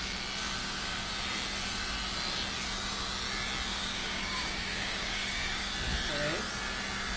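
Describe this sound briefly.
Corded electric dog-grooming clipper running with a steady hum as it is worked through a dog's coat, with a few soft knocks along the way.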